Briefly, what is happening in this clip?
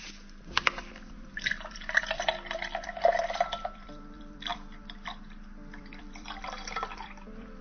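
Orange juice pouring from a carton into a tall glass, splashing and glugging in three uneven spells.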